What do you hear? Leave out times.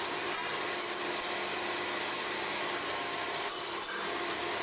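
Truck-mounted borewell drilling rig running steadily: an even mechanical noise with several steady hums from its engine and drilling gear.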